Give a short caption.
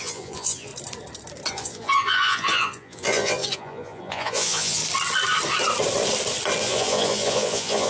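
Egg omelette frying in a wok, with a metal spatula and spoon scraping and tapping the pan as it is turned. After a short break, sliced shallots, garlic and chilli sizzle in oil while being stirred.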